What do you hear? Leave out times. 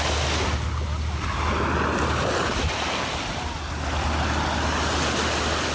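Small Gulf surf breaking and washing up onto a sandy beach.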